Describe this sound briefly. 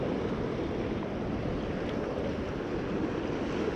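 Surf washing over a coral reef edge, a steady rushing that swells and eases, with wind buffeting the microphone.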